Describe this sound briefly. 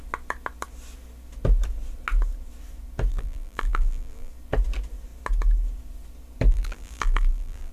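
Irregular light taps and clicks of a cardboard tube being dabbed into a paint tray and stamped onto paper on a tabletop, with dull thumps through the table.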